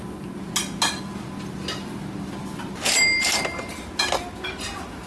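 Dishes and cutlery clinking: a few sharp clinks about half a second in, and the loudest pair around three seconds in, one of them with a brief ringing tone. Under them runs a steady low room hum.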